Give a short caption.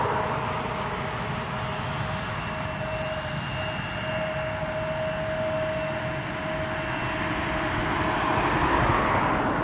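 Embraer E170's GE CF34 turbofan engines running at taxi power, a steady whine over a rush of noise.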